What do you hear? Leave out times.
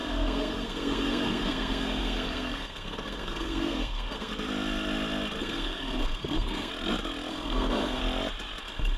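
KTM 500 single-cylinder four-stroke dirt bike engine pulling along a rough trail, its note rising and falling as the throttle is opened and closed. A few sharp knocks sound as the bike hits bumps.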